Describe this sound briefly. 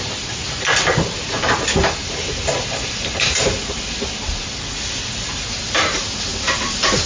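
Lamb sizzling on an open portable barbecue grill: a steady hiss with scattered sharp metallic clicks and clacks as the meat is handled at the grill.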